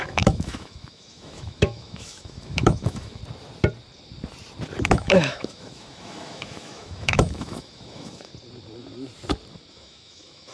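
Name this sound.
pickaxe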